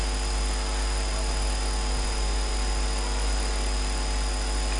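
Steady electrical mains hum picked up on the microphone line, with a faint thin high whine over it and no other sound.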